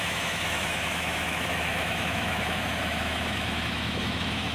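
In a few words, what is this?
car engine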